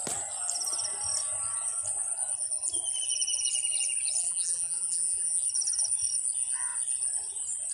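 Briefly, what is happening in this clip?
Outdoor ambience of birds and insects.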